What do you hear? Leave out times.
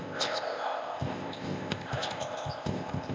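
A basketball being dribbled on a hardwood court, with short sneaker squeaks and steady crowd noise and voices in the arena.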